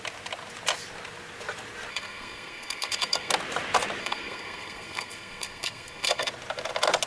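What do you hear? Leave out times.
Hand work on a car taillight assembly: irregular light clicks and rattles of plastic parts.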